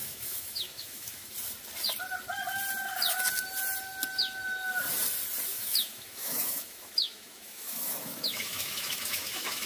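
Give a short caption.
A rooster crowing.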